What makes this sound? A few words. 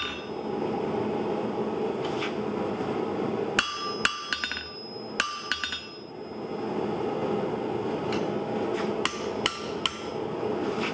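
hammer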